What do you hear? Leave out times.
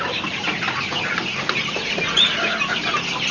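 A flock of caged chickens clucking steadily while they eat, with a dense patter of beaks pecking feed from trough feeders.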